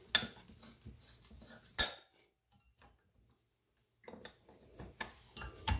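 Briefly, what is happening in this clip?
Metal clicks and clinks from hands handling a stopped metal lathe's chuck and workpiece.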